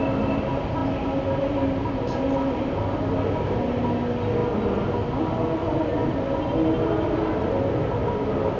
Soundscapes > Urban
Loud India (Gita Bhavan Ashram)
Sound recorded in India where I explore the loudness produced by human activity, machines and environments in relation with society, religion and traditional culture.
bells, Hindu, Hinduism, Temple, Yoga